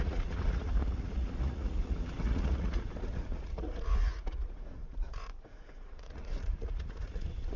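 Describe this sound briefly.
Mountain bike riding down a rough off-road trail: wind buffeting the helmet or chest camera's microphone, tyres rolling over dirt and rock, and the bike rattling with scattered sharp clicks and knocks.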